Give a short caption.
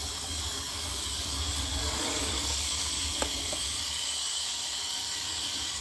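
Cordless drill running steadily, driving a paddle mixer that churns milk replacer powder into water in a steel mixing tank.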